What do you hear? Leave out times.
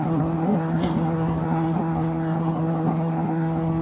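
A steady machine hum made of a few held low tones, like a motor running without change, with a few faint ticks over it.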